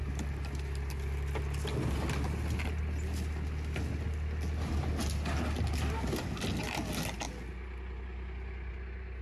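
Wooden roof and wall framing cracking, splintering and crashing as a building section is pulled down, over a steady engine hum from the pulling vehicle. The cracks and crashes come thick for about eight seconds, then stop as the engine settles lower.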